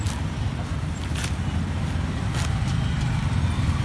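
Steady low rumble of road traffic, with about four sharp chops of a blade into young coconut husk, roughly a second apart.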